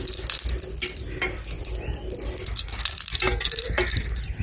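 A metal spoon clinking and stirring in a steel tin of cooking oil: an irregular run of small sharp taps and liquid drips.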